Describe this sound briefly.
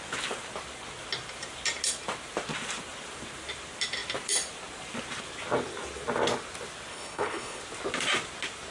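Irregular light clicks and clinks as a water pump is reassembled by hand.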